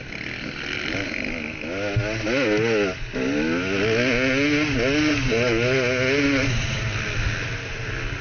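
Dirt bike engine heard from the bike itself, revving up in repeated surges with its pitch rising and dropping as the throttle opens and closes, then easing off near the end. There is a short knock a little over one and a half seconds in.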